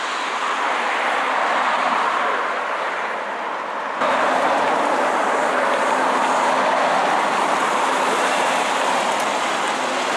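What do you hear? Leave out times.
Road traffic noise from cars passing on a busy road: tyre and engine noise swelling and fading.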